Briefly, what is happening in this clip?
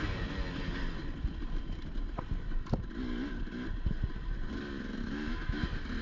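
Enduro dirt bike engine revving up and down constantly as it is ridden over rough ground, with knocks and clatter from the bike throughout.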